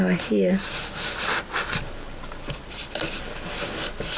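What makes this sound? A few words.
voice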